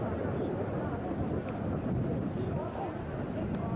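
Outdoor rugby field ambience: distant voices of players and onlookers calling out, over a steady low rumble of wind on the microphone, with one short knock about two seconds in.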